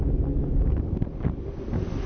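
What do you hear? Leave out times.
Wind buffeting the microphone of a camera on a moving Vespa LXV 150 scooter, over the low rumble of the scooter and road.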